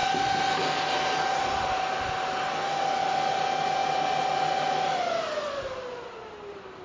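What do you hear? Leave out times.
Kaleido M6 coffee roaster's fan blowing air through the cooling tray of freshly roasted beans, a steady rush with a whine.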